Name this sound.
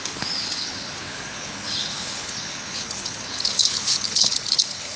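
plastic bag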